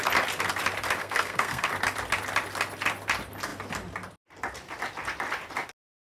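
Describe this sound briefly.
Audience applauding: a roomful of people clapping densely and unevenly.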